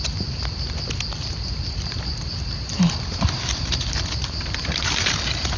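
Scattered light clicks and crackles of dry leaf litter, twigs and soil being handled while wild mushrooms are picked, over a steady high insect drone.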